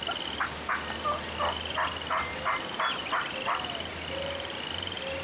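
Wild Merriam's turkey calling: a run of about nine sharp notes, roughly three a second, lasting about three seconds. Behind it, frogs give a short rising trill over and over.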